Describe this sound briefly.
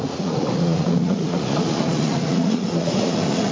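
An electric multiple-unit train passing close.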